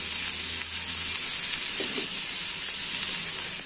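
Chopped onions sizzling in oil on a hot iron griddle: a steady frying hiss.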